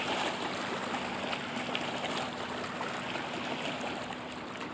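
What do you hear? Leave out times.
Waves rolling in and washing over the rocks at the water's edge.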